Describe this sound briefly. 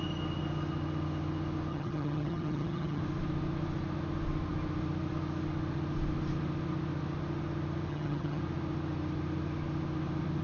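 Steady low machinery drone, a constant hum made of several even low tones with a faint hiss above.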